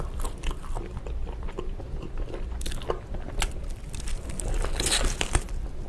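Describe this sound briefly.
Close-miked biting and chewing of a whole braised pig's trotter (jokbal): wet, sticky mouth sounds with many small clicks.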